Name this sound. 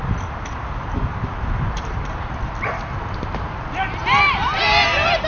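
crowd voices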